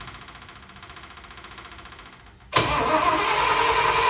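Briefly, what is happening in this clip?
The International MV446 gasoline V8 in a 1978 Loadstar 1700 truck is started with starting fluid.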